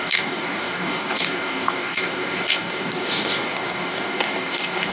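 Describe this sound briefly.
Close-miked chewing of momo dumplings and chow mein: wet mouth smacks and sharp clicks at irregular intervals, over a faint steady hum.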